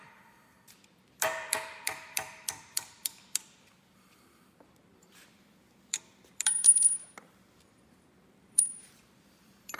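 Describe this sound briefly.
Sharp metal-on-metal taps with a ringing tone.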